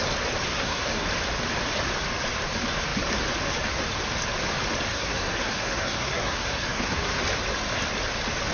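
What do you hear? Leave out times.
Small woodland stream running over rocks.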